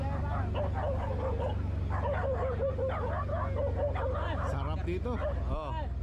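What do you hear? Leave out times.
Engine of an open utility vehicle running steadily while it drives, under a dense run of short, repeated animal calls from the farm, tagged as dog-like barking or yapping.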